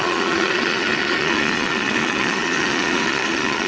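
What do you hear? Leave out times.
Metal lathe running with a steady whine while drilling and turning a steel buffer housing.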